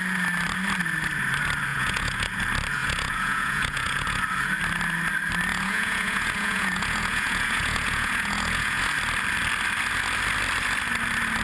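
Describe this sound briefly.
USAC midget race car engine at racing speed, heard from on board.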